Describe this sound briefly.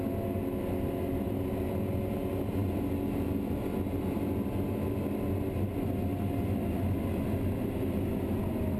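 BMW E36 M3's 3.0-litre straight-six, heard from inside the cabin, running hard at high revs.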